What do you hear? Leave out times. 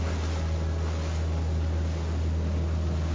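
Charter fishing boat's engine running steadily underway, a deep even drone, with water rushing past the hull and wind on the microphone.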